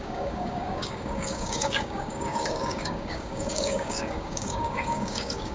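Prakash 'Table Top 3' electric sugarcane juice machine running, its rollers crushing a sugarcane stalk with irregular crackles and snaps over a steady hum.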